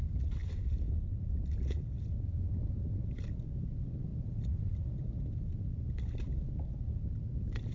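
Steady low rumble throughout, with a few faint clicks and knocks scattered through it.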